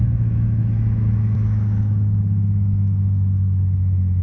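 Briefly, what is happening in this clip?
BMW E36 straight-six engines running, heard from inside one of the cars.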